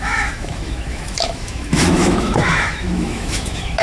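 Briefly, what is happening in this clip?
Occasional clinks and knocks of a small glass jar against steel bowls as seasoning is shaken out, over a low rumble.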